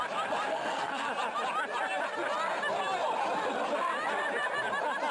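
Large crowd laughing and talking at once, many voices overlapping without pause.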